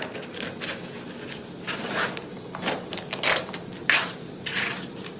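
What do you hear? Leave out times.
Cardboard box scraping and rustling as a Ragdoll kitten scrabbles inside it, claws scratching the cardboard in short irregular bursts.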